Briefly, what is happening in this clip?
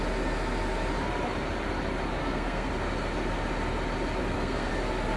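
Cat 140M motor grader's diesel engine running steadily while the freshly rebuilt steering is worked, with a thin steady whine above the engine that wavers a little in pitch.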